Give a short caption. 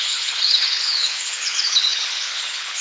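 Birds chirping and calling over a steady hiss of outdoor ambience, as a short nature sound bed.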